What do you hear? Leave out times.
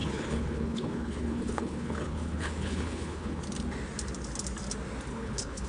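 Plastic icing bag crinkling and clicking as it is squeezed and handled, with small crackles from the foil underneath, over a low steady rumble.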